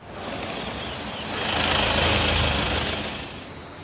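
A Toyota Hilux pickup driving up on a paved road, its engine and tyre noise growing louder about halfway through, then dying down near the end as it pulls in.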